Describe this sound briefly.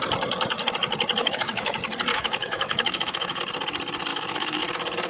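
Industrial sewing machine stitching black webbing onto a heavy PVC vinyl tarp, running in short bursts that start and stop.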